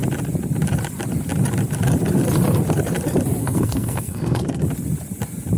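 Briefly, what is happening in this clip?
Chromag hardtail mountain bike riding fast down a rough dirt trail: tyres rumbling over the ground, with constant quick rattling and knocks from the unsuspended bike as it hits roots and rocks.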